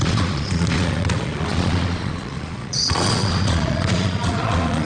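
Basketballs bouncing on a hard gym floor as players dribble: sharp, irregular thuds a few per second over a steady low rumble.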